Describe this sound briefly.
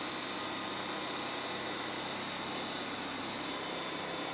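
Countertop food processor running at full speed, blending ground almonds and water into almond milk. Its motor gives a steady high whine over a whirring rush, the whine edging slightly higher in pitch.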